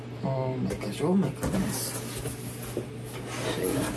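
A woman's voice making short wordless murmurs and exclamations, with faint cardboard handling as a shipping box is opened.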